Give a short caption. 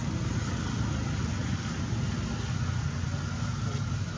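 Steady low rumble with an even hiss over it, outdoor background noise with no distinct event, and a single faint click just after it begins.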